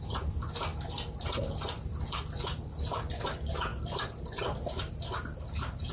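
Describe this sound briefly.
Night insect chorus trilling steadily at one high pitch, with a dense scatter of light irregular ticks over it that grows busier later on and a low rumble underneath that swells now and then.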